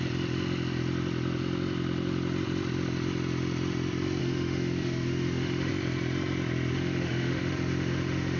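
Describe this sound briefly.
BMW S1000RR's inline-four engine idling steadily, getting slightly louder at times as the camera nears the bike.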